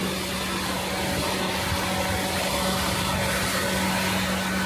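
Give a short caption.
A steady low mechanical hum, with an uneven low rumble from wind on the microphone.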